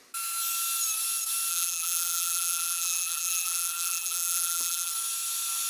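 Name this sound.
power tool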